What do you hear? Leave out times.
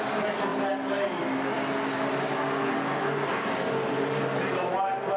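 Several junior sedan speedway cars' four-cylinder engines running flat out around a dirt track, pitches rising and falling as the cars power through the turns and down the straights.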